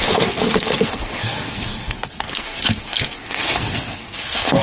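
Dry reed stems rustling and crackling, with a few sharp irregular knocks and clicks of handling against the boat, the loudest near the end.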